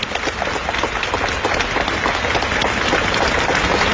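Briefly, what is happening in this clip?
Large arena concert audience clapping, a dense patter of many hands that grows steadily louder.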